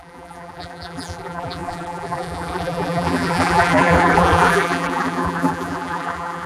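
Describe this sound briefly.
A vehicle passing on the road.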